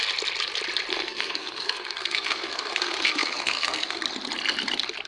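A thin stream of water pouring into a glass bowl of dried yellow peas, filling it; the pouring fades out near the end.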